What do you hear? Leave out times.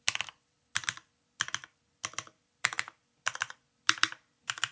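Keycult No.2 custom mechanical keyboard with retooled Cherry MX Black linear switches (spring-swapped to 55 g springs and lubed with Krytox 205g0) on an aluminum plate, typed on quickly and continuously.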